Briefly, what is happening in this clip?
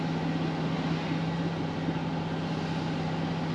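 A vehicle driving along at steady speed: a constant engine drone with a held low hum over even tyre and road noise.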